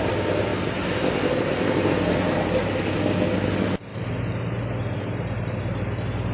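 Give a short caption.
Diesel engines of asphalt paving machinery, a road roller and a paver, running with a steady low hum.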